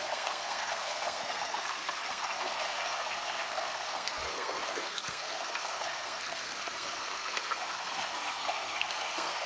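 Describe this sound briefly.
Shallow forest creek running over rocks: a steady rush of water with trickling.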